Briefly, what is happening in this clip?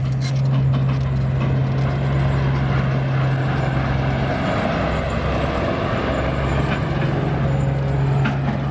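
Diesel engines running steadily.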